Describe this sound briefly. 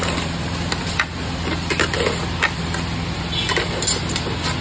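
A flat metal blade clinking and scraping against a steel karahi pan as the cooked meat is tipped out onto a plate, in scattered sharp clicks over a steady low hum.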